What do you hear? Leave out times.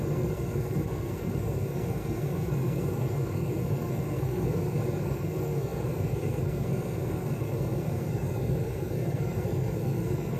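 Home-made foundry furnace's burner firing, a loud, steady low rumble of flame while it heats a crucible of copper to melting.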